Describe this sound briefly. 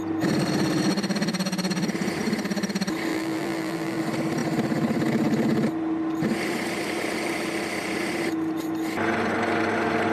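Manual milling machine's spindle and gear train running with a steady whine while drilling into a welded metal bracket with a twist drill, a hole saw and a step drill. It comes in several stretches broken by short silences.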